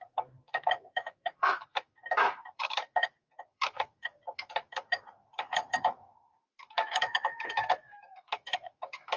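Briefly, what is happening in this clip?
Metal wrench working a hydraulic line fitting on a Detroit DT12 transmission: many quick, irregular metallic clicks and taps in clusters as the top range-selection line is loosened.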